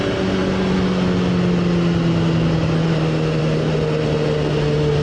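Suzuki GSX-R motorcycle engine running steadily under way, its note easing slowly lower in pitch. Steady wind and road rush is heard from on the bike.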